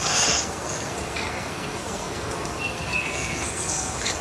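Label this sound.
bird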